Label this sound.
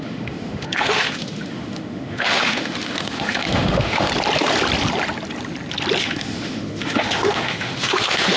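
fish splash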